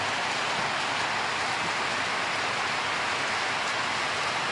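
Heavy rain with small hail pelting down on and around a corrugated metal shelter roof: a steady, dense hiss that holds at one level.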